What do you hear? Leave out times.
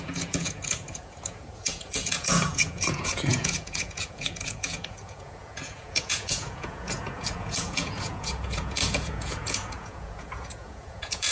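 Small screwdriver clicking and ticking on the heatsink screws of a MacBook Pro logic board as they are undone.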